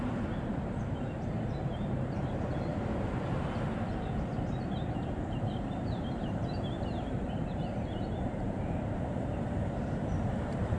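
Steady vehicle rumble at a tram stop, with birds chirping over it through the middle.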